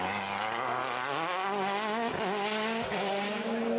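Citroën DS3 WRC rally car's turbocharged engine pulling hard out of a smoky, wheelspinning slide, its pitch climbing steadily with two brief dips along the way, then held steady near the end.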